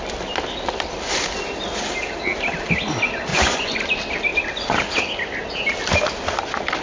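Outdoor forest sounds: scattered sharp clicks and knocks, like steps and handling of gear, with short bird chirps in the middle.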